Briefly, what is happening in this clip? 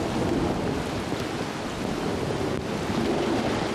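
Gusty storm wind buffeting the microphone over choppy open water, with rain falling.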